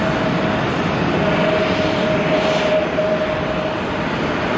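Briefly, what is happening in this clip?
Jet airliner engines. First a China Airlines Airbus A321neo runs on the runway with a steady fan tone that slowly falls in pitch.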